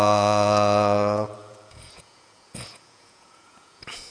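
A man's chanting voice holding the last syllable of a Buddhist blessing on one steady pitch for about a second and a half, then stopping, leaving a quiet room with one brief soft noise midway.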